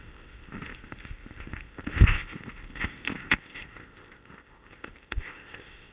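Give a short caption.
Snowboard sliding and scraping over chopped-up snow, picked up by a helmet-mounted camera, with a run of sharp knocks as the board and rider jolt over bumps.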